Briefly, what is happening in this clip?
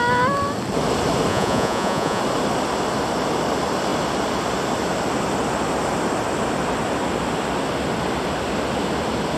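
Ocean surf breaking and washing up the beach.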